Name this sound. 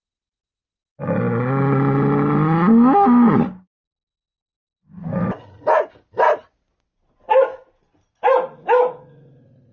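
cat, cow, dog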